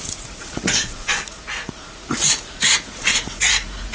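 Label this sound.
dog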